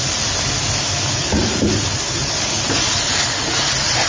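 Shallots, tomato and herbs frying in oil in a non-stick pan, a steady sizzling hiss, with a few soft knocks of a wooden spatula stirring them.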